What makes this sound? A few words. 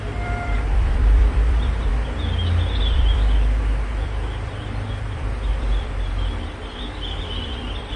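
bird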